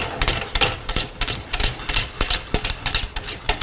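Snowmobile skid suspension spring being backed off with a long-handled tool: a run of sharp metal clicks, a few a second, unevenly spaced.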